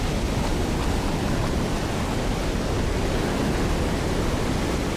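Strong wind blowing steadily across the microphone over breaking surf, with whitewater washing up the beach.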